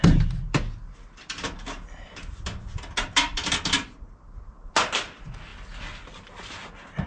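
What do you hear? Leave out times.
Cordless drill fastening solar racking rails.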